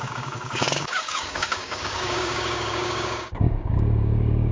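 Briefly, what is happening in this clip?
Honda Monkey Z50J motorcycle engine revving and accelerating, its pitch rising and falling across several abrupt cuts.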